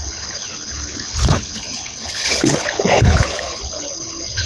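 Neodymium fishing magnet on a rope thrown into a pond, with a couple of short knocks and then the loudest splash about three seconds in. Insects chirr steadily throughout.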